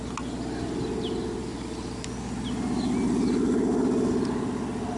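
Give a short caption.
Propeller aircraft flying overhead, its piston engine droning steadily and growing louder past the midpoint before easing off. Faint bird chirps and a few sharp clicks.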